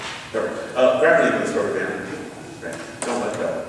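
Indistinct speech in a large hall, in short phrases with pauses between.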